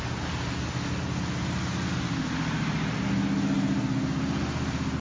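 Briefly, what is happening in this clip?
Road traffic: motor vehicles running past, the engine sound swelling, fading and swelling again.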